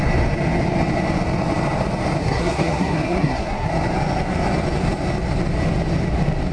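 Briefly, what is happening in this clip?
Jet airliner engines as the plane comes in to land, loud and steady.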